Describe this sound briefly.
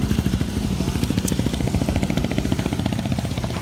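Small off-road engines, youth ATVs and a dirt bike, running on a dirt track with a steady hum.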